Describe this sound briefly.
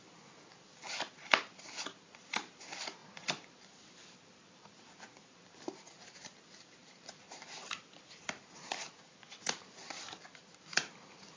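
Playing cards being handled and laid into piles on a carpet.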